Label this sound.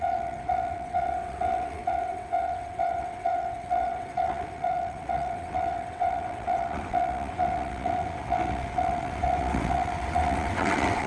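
train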